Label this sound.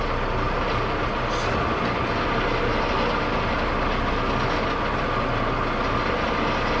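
lathe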